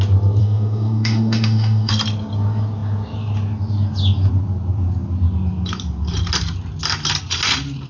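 Metal hardware of a ham-radio satellite antenna array clinking and knocking as it is handled and mounted on its mast, in scattered sharp clicks that crowd together near the end, the loudest knock just before they stop. Under them runs a low steady hum that fades out near the end.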